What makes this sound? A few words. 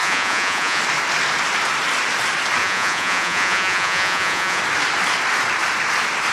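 audience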